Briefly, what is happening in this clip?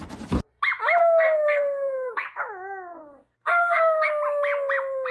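Howling: long held calls that sag and fall in pitch at their ends.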